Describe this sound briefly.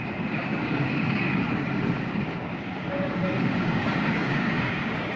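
British Railways Mark 1 passenger coaches passing close by, a steady loud rumble of steel wheels running on the rails.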